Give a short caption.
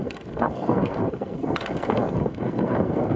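Marbles rolling down plastic rain-gutter chutes.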